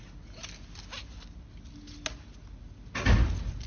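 Light handling sounds of nylon webbing and a small plastic buckle being fitted by hand: faint rustles and ticks, one sharp click a little over two seconds in, and a louder low rustle or bump near the end.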